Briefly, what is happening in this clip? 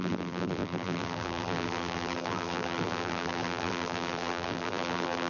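Steady rush of wind over the microphone together with the wash of the sea, heard from the open bridge of a surfaced submarine at sea.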